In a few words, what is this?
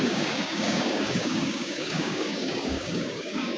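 noise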